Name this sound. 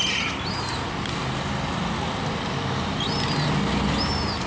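traffic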